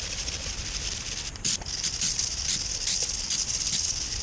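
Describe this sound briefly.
Hand-tool work on a stripped Isuzu 4BD2T diesel engine block.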